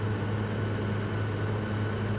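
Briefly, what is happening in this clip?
John Deere 8850's V8 diesel engine running steadily under load as the tractor pulls a 50-foot tillage harrow, with a deep, even drone that holds one pitch throughout.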